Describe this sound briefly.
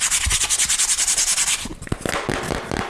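Close-miked corrugated cardboard worked with fingernails.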